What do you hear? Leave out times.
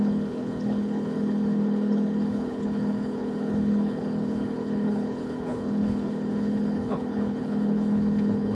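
Steady hum of a small engine running at an even speed.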